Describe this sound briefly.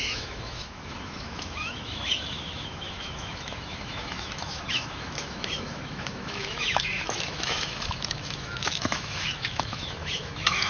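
Small birds chirping on and off over a steady outdoor background hiss.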